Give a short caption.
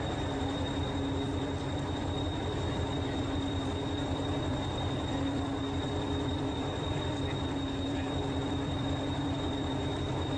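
Diesel engine of Hastings diesel-electric multiple unit 1001 running steadily at a standstill.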